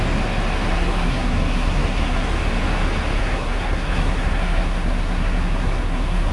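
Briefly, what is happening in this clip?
Hong Kong double-decker tram running along its rails, heard from the upper deck.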